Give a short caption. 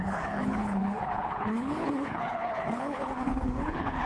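Nissan 350Z drifting, heard from inside the cabin: the engine is held at high revs that keep rising and dropping while the tyres squeal and skid without let-up, smoking the tyres.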